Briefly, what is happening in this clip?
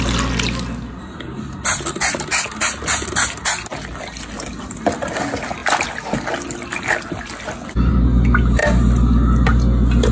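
Water dripping and splashing as lettuce leaves are rinsed in plastic tubs of water, with many scattered clicks and knocks from handling.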